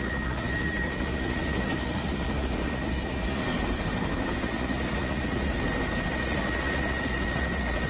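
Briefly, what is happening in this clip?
Helicopter heard from inside its cabin: a loud, steady rumble of engine and rotor with a steady high whine over it.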